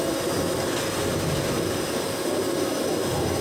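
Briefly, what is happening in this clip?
Victorian steam beam pumping engine running: a steady mechanical rumble with a few held tones, with no pause or change.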